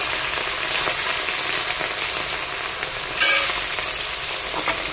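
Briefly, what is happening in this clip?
Pieces of kalla fish sizzling as they shallow-fry in hot oil in a steel kadai, a steady hiss that slowly quietens.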